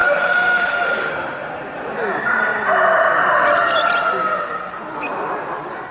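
Roosters crowing: two long, held calls, the second starting about two seconds in and lasting longer.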